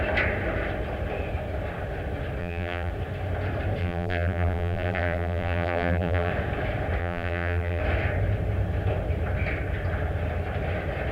Utena, Lithuania, metalic water tower
abandoned metalic watertower from soviet era. contact microphones placed on its body
Utenos rajono savivaldybė, Utenos apskritis, Lietuva, 18 September 2019